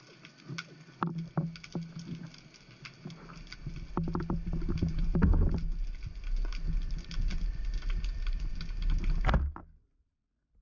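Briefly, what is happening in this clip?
Underwater sound picked up through a GoPro's waterproof housing: a steady crackle of small clicks with occasional muffled knocks.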